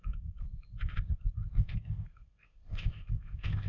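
Typing on a computer keyboard: quick key clicks in two runs with a short pause about two and a half seconds in, over a low steady hum.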